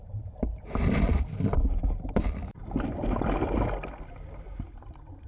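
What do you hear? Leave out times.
Scuba diver breathing underwater through a regulator.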